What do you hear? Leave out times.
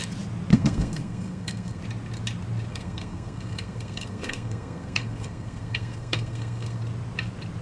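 Small irregular metallic clicks and scrapes of a lock pick working the pin stack of a six-pin challenge lock under a top-of-keyway tension bar, with a few sharper clicks standing out. A faint steady hum lies underneath.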